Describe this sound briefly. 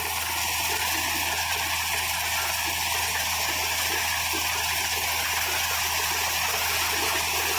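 Combine harvester running while cutting crop: a steady, dense mechanical noise over a constant low engine hum.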